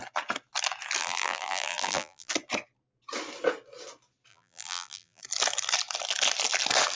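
Foil packs of 2021-22 Upper Deck SPX hockey cards crinkling and being torn open by hand, in several rustling bursts with short pauses between.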